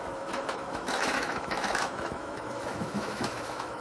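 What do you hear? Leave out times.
Kitchen clatter of cooking prep: irregular clicks, taps and light scrapes of utensils and dishes, some in quick clusters, over a steady appliance hum.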